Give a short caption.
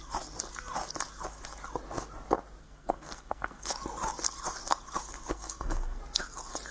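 Close-miked crunching and chewing of a crisp pink corn-cob-shaped treat: many sharp, irregular crackles as pieces are snapped off and bitten.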